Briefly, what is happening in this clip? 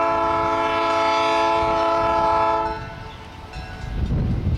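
Diesel switcher locomotive's air horn sounding two long blasts.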